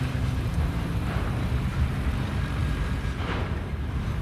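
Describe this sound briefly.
Freight train wagons rolling away along the track: a steady low rumble.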